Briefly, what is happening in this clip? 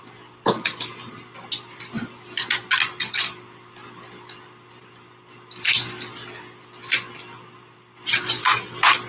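Small laser-cut wooden stars being pushed out of a thin wood sheet while blue painter's tape is peeled and crumpled: scattered light clicks, taps and rustles.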